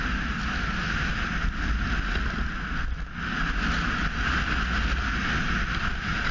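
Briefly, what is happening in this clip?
Wind buffeting an action camera's microphone during a run down a groomed ski slope, with the hiss and scrape of snow sliding underfoot.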